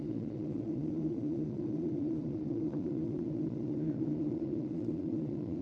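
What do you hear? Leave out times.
Steady cabin drone of a Boeing 737-700 in flight on descent: engine and airflow noise with a strong low hum that holds level.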